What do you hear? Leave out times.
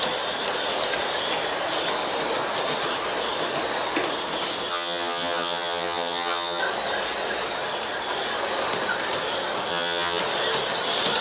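Toy Christmas train running around its oval track under the tree: a steady whir of its small motor and gears, with scattered clicks of the wheels on the track.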